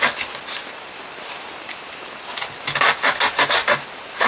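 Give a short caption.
Small hacksaw cutting a slot into the rim of a cardboard tube.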